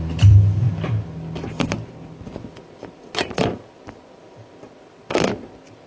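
Handling noise from a guitar and the recording phone. About half a second in there is a short low boom from the guitar body. Then come scattered knocks and bumps: a close pair around the middle and the loudest one near the end, as he lowers the guitar and reaches toward the phone.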